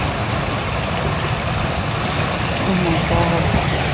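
Steady rushing noise of running water, with a faint low voice murmuring near the end.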